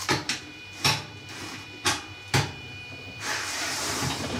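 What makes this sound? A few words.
cordless drill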